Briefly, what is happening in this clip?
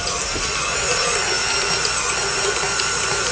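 KitchenAid Ultra Power stand mixer's motor running steadily as it works a stiff salt-crust dough of flour, salt and water.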